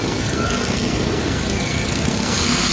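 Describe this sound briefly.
Steady outdoor site noise with road traffic.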